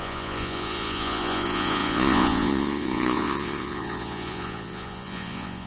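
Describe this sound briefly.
Dirt bike engine running at changing revs, heard from the rider's helmet.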